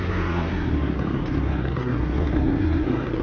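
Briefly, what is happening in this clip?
KTM 350 XC-F four-stroke single-cylinder dirt bike engine running hard on the trail, its revs rising and falling as the throttle is worked, heard from the rider's chest.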